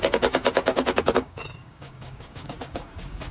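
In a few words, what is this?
hammer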